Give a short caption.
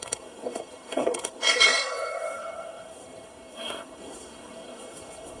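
Stainless steel tubes knocking and clattering as they are handled.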